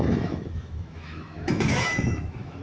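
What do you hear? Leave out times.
Freight train flatcars rolling past close by: steel wheels rumbling and clattering on the rails.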